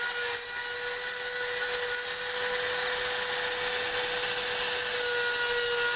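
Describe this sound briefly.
CNC router spindle milling 5 mm aluminium sheet: a steady high-pitched whine with the hiss of the cutter working through the metal.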